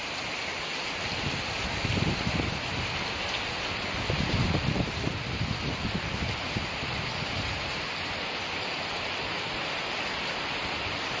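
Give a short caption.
Heavy tropical rain pouring steadily onto a road, trees and the ground, a dense even hiss.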